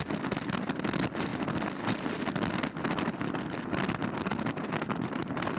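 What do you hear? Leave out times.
Wind buffeting the microphone over a steady low rumble, as when filming from a moving vehicle.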